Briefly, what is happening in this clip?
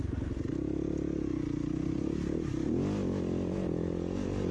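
Yamaha off-road dirt bike engine under hard riding, revving up and down continuously as the throttle opens and closes.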